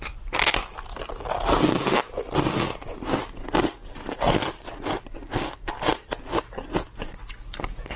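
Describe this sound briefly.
Close-up biting and chewing of frost-coated ice blocks.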